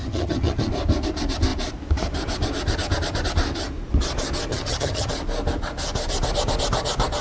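A hand rubbing soft pastel into paper, blending the colour band by band: faint, quick rhythmic rubbing strokes, several a second, with a light tap about halfway through.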